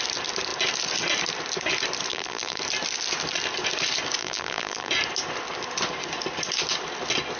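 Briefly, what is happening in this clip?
Crinkling and rustling of Tootsie Roll wrappers being unwrapped by hand, in many short, irregular crackles.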